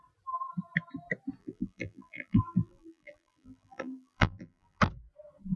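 Computer keyboard keys typed in a quick run of short thumps and clicks as a password is entered, then two sharp clicks a little past the middle.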